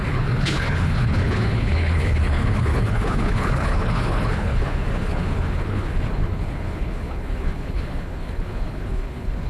walking on the Road, Traffic Sound, Various shops voices
Sony PCM D50+ Soundman OKM II
Gushan District, Kaohsiung City, Taiwan, 21 May 2014